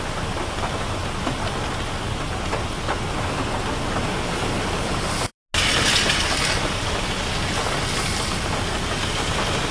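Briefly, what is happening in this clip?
Strong wind blowing steadily.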